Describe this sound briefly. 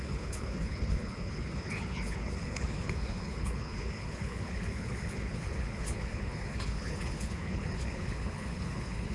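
Steady low rumble of cabin noise aboard an Airbus A220-300 parked at the gate during boarding, with passengers' voices in the background.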